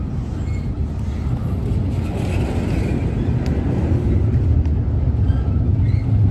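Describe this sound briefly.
Double-stack intermodal freight train's well cars rolling past, a steady loud rumble of steel wheels on rail with a few brief faint high squeaks.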